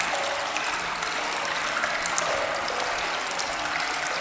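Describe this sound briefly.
Steady, unbroken sound of running water, like a flowing stream.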